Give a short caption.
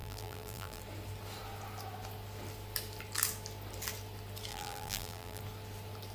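A puppy chewing a raw chicken wing, with wet mouth sounds and scattered sharp clicks of teeth on bone, over a steady low hum.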